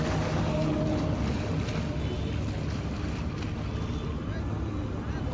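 River waves washing and lapping against a grassy, rocky bank, heard as a steady rush. Strong wind rumbles on the microphone underneath.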